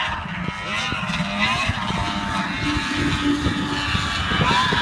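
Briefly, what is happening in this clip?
Old snowmobile engine running at speed across the ice.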